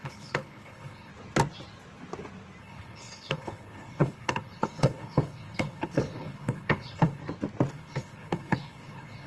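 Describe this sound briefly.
A thin metal rod prodding and scraping inside a washing machine's clogged PVC drain pipe, making irregular clicks and taps.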